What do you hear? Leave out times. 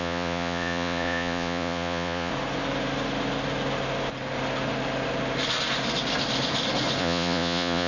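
Antique sawmill running with its 42-inch circular saw blade spinning: a loud, steady machine hum.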